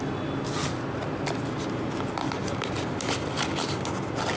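Hands opening a small cardboard box, the card flaps rustling and scraping with a scatter of light clicks, busier in the second half.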